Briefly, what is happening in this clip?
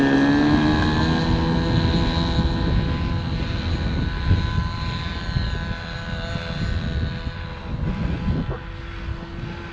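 Nexstar Select RC trainer plane's nitro glow engine running at a steady pitch.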